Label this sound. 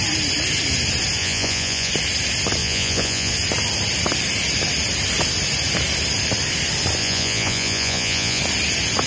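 footsteps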